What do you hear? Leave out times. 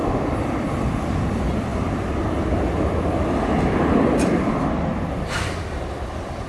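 Distant Bombardier Global 6000 business jet on its takeoff roll, its two Rolls-Royce BR710 turbofans at takeoff thrust making a steady rumble.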